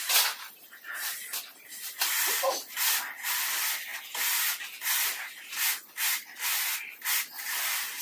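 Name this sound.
trowel scraping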